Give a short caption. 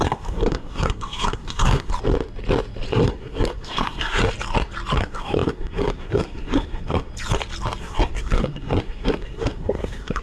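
Close-miked crunching and chewing of hard frozen ice cubes, a dense run of crackling bites one after another.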